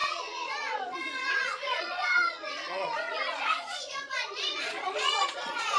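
A room full of children talking and calling out over one another: a continuous, excited, high-pitched chatter.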